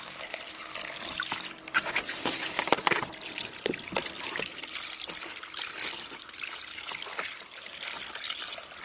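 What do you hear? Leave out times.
Running tap water splashing onto fresh anchovies in a plastic colander while hands rinse and stir the fish.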